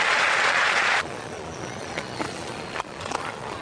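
Stadium crowd applauding and cheering a six, cut off abruptly about a second in. Then quieter ground noise with a few sharp knocks, the strongest about three seconds in being the cricket bat striking the ball.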